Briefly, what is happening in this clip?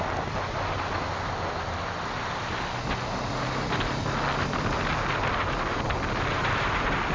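Honda CBR500R's 471cc parallel-twin engine running at road speed, its note shifting a little with the throttle, under heavy wind noise on the microphone.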